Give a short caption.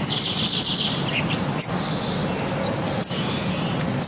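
Birds chirping.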